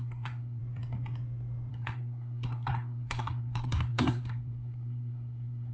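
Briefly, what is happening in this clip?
Typing on a computer keyboard.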